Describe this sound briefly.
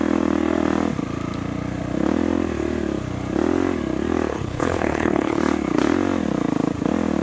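Dirt bike engine running hard under load, its pitch repeatedly rising and falling as the throttle is worked, with chassis clatter and rattle from rough ground.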